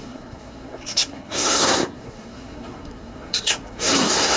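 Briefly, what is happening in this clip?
Close-miked eating: wet mouth sounds and a few short clicks.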